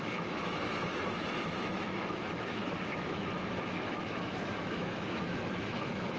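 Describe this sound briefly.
Freight train of hopper wagons rolling past at a level crossing: a steady, loud rumble of wheels on rail with a clickety-clack over the rail joints.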